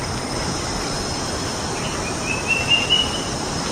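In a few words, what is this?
bird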